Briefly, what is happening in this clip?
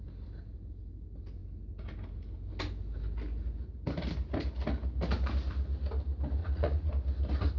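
Scissors snipping and clicking as toy parts are cut free from a cardboard packaging tray.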